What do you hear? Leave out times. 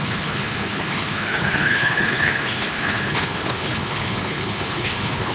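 Amazon rainforest insects shrilling in a steady high-pitched drone.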